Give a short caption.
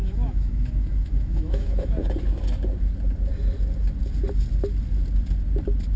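Plastic-wrapped blocks of cigarette packs being handled and pulled out of a hidden floor cavity in a car.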